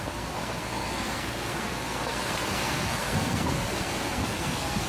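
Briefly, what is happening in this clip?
Steady rushing wind noise.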